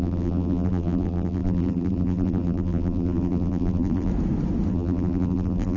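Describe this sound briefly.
Inside an airliner cabin during the takeoff roll: the jet engines at takeoff power and the wheels rolling on the runway make a loud, steady low rumble.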